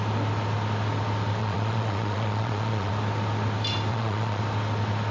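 Steady loud hum with an even rushing noise underneath, unchanging throughout; a brief light clink about three and a half seconds in.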